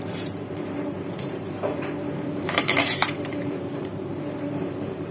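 Small clicks and soft wet rustles of raw peeled shrimp being handled in a plastic colander, with a brief sharper clatter about three seconds in. A faint steady hum runs underneath.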